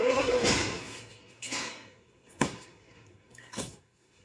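A brief rush of noise lasting about a second, then three sharp knocks about a second apart: tools and a TV main board being handled on a metal TV chassis during desoldering.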